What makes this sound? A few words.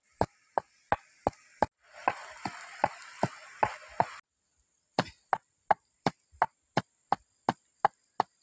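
mortar and pestle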